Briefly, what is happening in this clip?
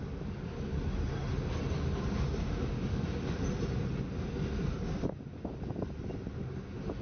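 Loaded coal train's cars rolling past, with a steady low rumble of steel wheels on rail and scattered sharp clacks.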